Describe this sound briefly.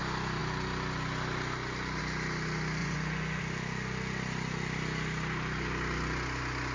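Small gasoline engine of a walk-behind power trowel running steadily as its rotating blades finish a fresh concrete slab.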